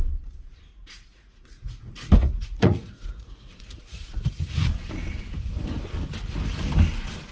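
A string of knocks and thumps with rustling in between as two men climb into a 4x4 off-road vehicle: doors and bodies against the car, two close knocks early and the loudest thump at the very end.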